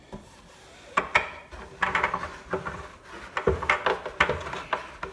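A vinyl LP turned by hand in a Spin-Clean Mk2 record washer, riding on its plastic rollers while the brush pads scrub both sides. It makes irregular rubbing swishes and light plastic knocks, with a sharp knock near the end.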